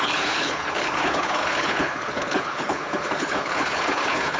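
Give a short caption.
Alco diesel locomotive rolling slowly along the track, a steady grinding and creaking from its wheels on the rails with irregular small clicks.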